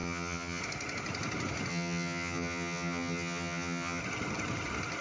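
Small vehicle engine running steadily with a rapid, even pulsing beat.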